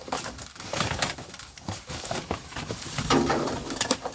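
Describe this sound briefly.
Rubbish in a dumpster being rummaged through with a grabber tool: paper and plastic bags rustling and crackling, with irregular knocks and clinks.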